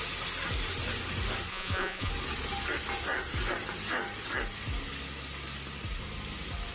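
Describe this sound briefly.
Onion paste frying in hot oil and ghee with whole spices.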